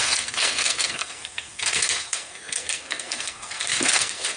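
A silicone spatula spreads melted white chocolate across a foil-lined baking sheet. The aluminium foil scrapes and crinkles in quick, irregular strokes, several a second.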